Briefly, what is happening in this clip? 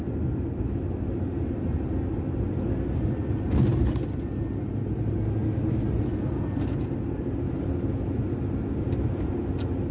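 Steady engine and tyre rumble of a pickup truck heard from inside the cab while driving.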